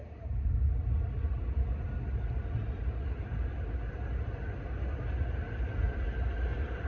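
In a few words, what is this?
subway train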